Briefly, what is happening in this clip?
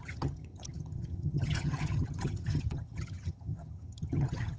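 Gusts of low rumble on the microphone, with scattered small clicks and rustles of a fish being worked free of a gill net on a small wooden outrigger boat.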